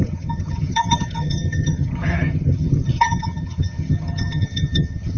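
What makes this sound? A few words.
sheep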